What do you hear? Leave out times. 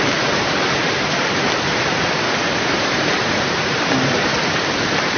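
Steady rain falling on trees and wet ground, an even hiss that does not change.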